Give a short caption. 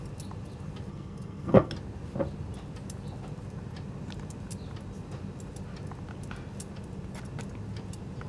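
Muslin cloth rustling as hands twist and knot it around curd in a stainless steel mesh strainer, with scattered light clinks and a few sharper knocks against the strainer and pot.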